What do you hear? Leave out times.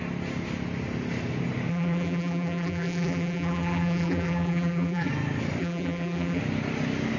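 An engine droning steadily and slowly growing louder.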